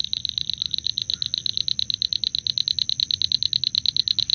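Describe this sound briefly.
Summer insect chorus.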